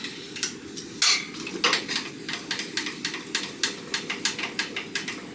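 A run of small, sharp clicks, about three or four a second, with a louder click a little over a second in and another just before two seconds; they fade out near the end.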